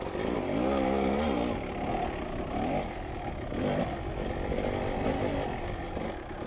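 Kawasaki KX250 dirt bike engine revving up and dropping back in repeated short throttle blips as the bike is ridden slowly over rough trail.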